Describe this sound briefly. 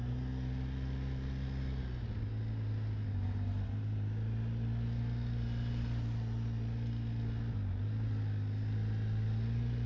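Quad bike (ATV) engine running steadily while riding along a trail. Its pitch dips briefly and picks up again several times as the throttle eases off and opens.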